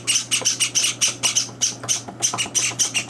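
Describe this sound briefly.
Java sparrow chicks giving short, high begging chirps during hand-feeding.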